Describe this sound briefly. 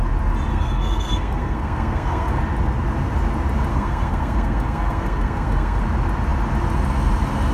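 Steady road and engine rumble of a car driving in city traffic, strongest in the low bass.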